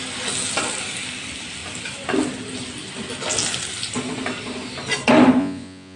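Potato wedges sizzling in hot oil in a kadai while a metal spatula scrapes along the pan and lifts them out, with a few short scrapes and a louder one about five seconds in. The sizzle dies away near the end once the pan is empty.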